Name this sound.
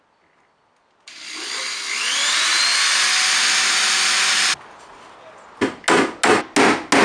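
drill, hammer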